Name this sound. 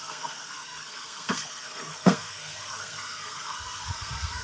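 handling noise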